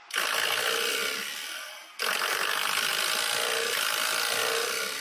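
Coiled-spring door stopper flicked twice by a cat's paw, each flick a sudden buzzing twang that rings on and dies away over about two seconds; the second flick is louder.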